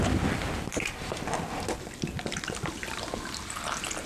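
Cola pouring into a cup of ice and fizzing, with scattered faint clicks and crackles.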